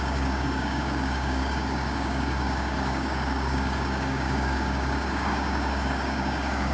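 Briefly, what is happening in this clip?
Caterpillar D8R bulldozer's diesel engine idling steadily.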